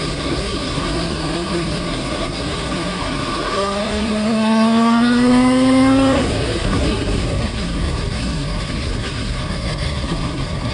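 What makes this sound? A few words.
vehicle engine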